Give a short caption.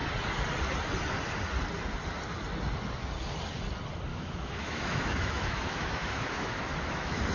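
Small sea waves washing in at the shoreline, a continuous surf noise that swells and eases, with a low wind rumble on the microphone.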